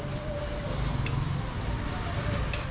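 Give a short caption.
Steady low rumble of street traffic.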